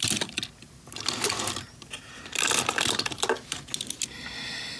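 Small die-cast metal toy trucks clicking and clattering against one another and the tabletop as they are set down and picked up, with a soft rustle of handling between. Sharp clicks come just after the start and a quick run of clicks near the middle.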